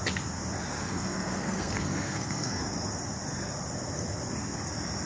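Crickets chirping in a faint, steady, high-pitched trill that does not let up.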